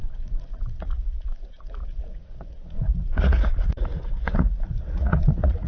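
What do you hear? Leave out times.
Underwater rumbling and sloshing of water moving against a speargun-mounted camera while a spearfisher swims up to a speared amberjack, with scattered clicks and knocks.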